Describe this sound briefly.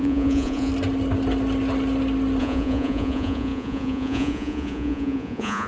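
Heavy diesel engine of a rear-loading garbage truck running at raised speed.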